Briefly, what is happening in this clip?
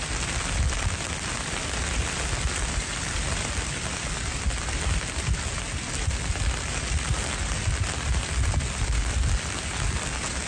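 Steady rain falling on wet leaves and the forest floor, an even hiss, with irregular low thuds scattered through it.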